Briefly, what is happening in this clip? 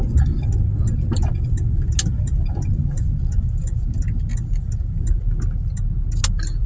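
Steady low rumble of a car's engine and tyres heard from inside the cabin while driving.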